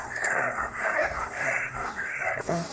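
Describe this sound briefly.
Golden retriever breathing with stridor.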